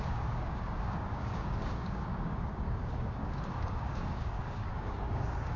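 Wind buffeting the microphone in a steady low rumble, over choppy water slapping against the side of a small boat.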